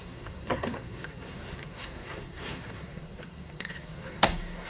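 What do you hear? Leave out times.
Soft rustling and scattered light knocks from close handling, over a steady low hum.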